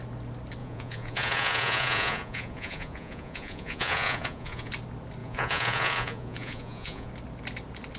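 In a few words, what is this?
puzzle cube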